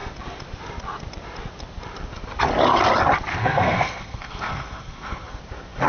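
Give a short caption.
Two dogs, a Rottweiler and a husky-type dog, play-fighting.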